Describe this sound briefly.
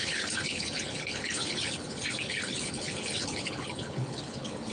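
Water pouring in a thin stream from a plastic jug into a large steel cooking pot of meat and vegetables: faint trickling and splashing.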